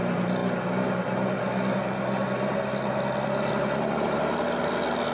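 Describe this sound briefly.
Massey Ferguson 1200 articulated tractor's Perkins six-cylinder diesel engine running steadily as the tractor drives along.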